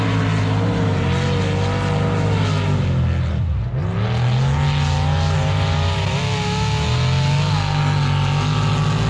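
Modified mud-racing trucks' engines running hard on the track, a loud, steady engine note that drops briefly about three and a half seconds in and then climbs back up.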